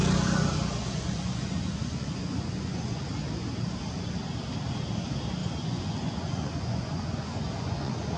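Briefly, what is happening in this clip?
Steady outdoor traffic noise from passing vehicles.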